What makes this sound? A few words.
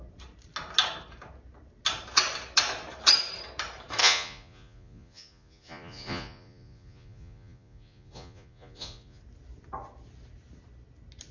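impact wrench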